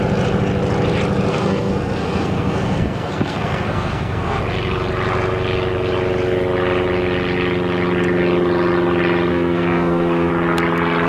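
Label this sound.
propeller aircraft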